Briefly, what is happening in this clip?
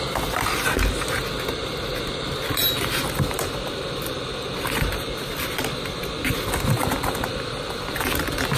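Heat gun blowing with a steady hum while heating a laptop keyboard's metal back plate.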